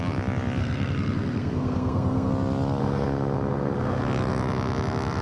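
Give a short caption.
A motorcycle engine idles close by with a steady, rapid beat.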